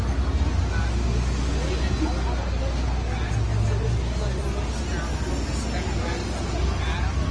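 Busy city street at night: the chatter of many passers-by over a steady low rumble of traffic.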